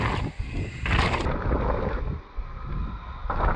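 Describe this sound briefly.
Mountain bike descending loose slate scree: tyres crunching and skittering over the stones, with the bike rattling over rough ground and wind on the microphone.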